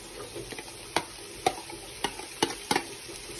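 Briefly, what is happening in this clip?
Onions frying in oil in a nonstick pan, sizzling, with a utensil clacking and scraping against the plate and pan as diced tomato and green vegetables are pushed in and stirred.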